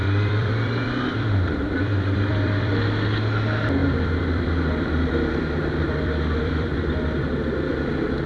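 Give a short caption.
Kawasaki Z800 inline-four motorcycle engine running at low speed.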